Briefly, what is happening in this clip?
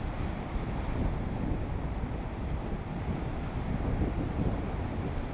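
Ocean surf.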